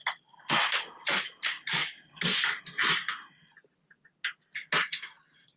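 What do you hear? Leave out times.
Plastic parts of a McFarlane Toys Gjallarhorn rocket-launcher replica clicking and knocking as they are handled and fitted together.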